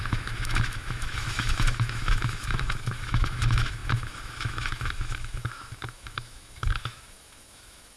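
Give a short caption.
Mountain bike ridden fast down a rough dirt trail: rapid irregular knocks and rattles from the bike over bumps, over a low rumble.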